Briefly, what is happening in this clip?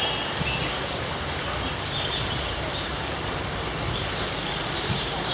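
Insects, likely crickets, keep up a steady high-pitched trill over a faint background hiss.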